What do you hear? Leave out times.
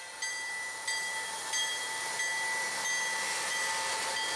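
Norfolk Southern GP50 high-hood diesel locomotive passing with a train of covered hoppers.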